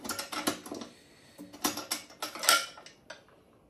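The metal latch and hinged door of the green section of an LFE traffic signal being unfastened and swung open: two runs of metallic clicks and clanks, the loudest near three seconds in.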